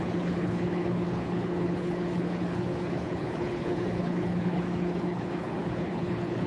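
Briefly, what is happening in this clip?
Hyundai Rotem series 2000 electric multiple unit standing at the platform with its doors open, its onboard equipment humming steadily.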